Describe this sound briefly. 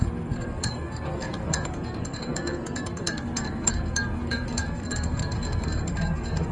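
A metal spoon stirring coffee in a glass mug, clinking rapidly and repeatedly against the glass with a bright ringing tone.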